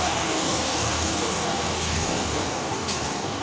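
Busy city street traffic noise, with an ambulance siren wailing faintly in the distance. A low engine hum runs under it and drops away about two-thirds of the way through.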